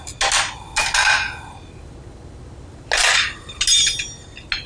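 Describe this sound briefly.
Kitchenware handled on a stone counter: a spatula scraping a frying pan, the pan and plates set down, and a utensil cutting and clinking on a ceramic plate. It is a string of about a dozen separate clinks, knocks and short scrapes with quiet gaps between them.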